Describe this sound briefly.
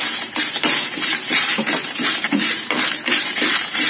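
Wooden spatula stirring and scraping dry chana dal and dried red chillies around a metal pan while they dry-roast.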